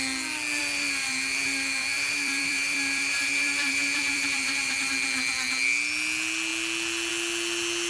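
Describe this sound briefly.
Dremel MultiPro rotary tool with a small sanding drum running with a steady high whine.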